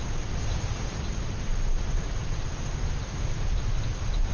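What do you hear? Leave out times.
A steady, high-pitched insect chorus trilling without a break, over a low, uneven rumble.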